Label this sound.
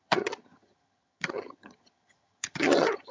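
hairbrush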